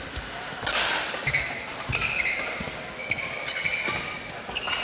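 Badminton rally: sharp racket strikes on the shuttlecock roughly a second apart, the loudest about a second in, with short high squeaks of court shoes on the mat between the hits.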